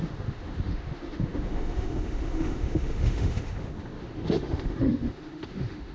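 Off-road motorcycle engine running, with wind noise on the microphone and a sharp knock about four seconds in.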